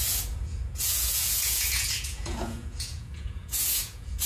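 Aerosol spray paint can hissing in four bursts: a short one, a longer one of about a second, then two short ones near the end, as paint is sprayed onto the inside of a clear Lexan RC car body.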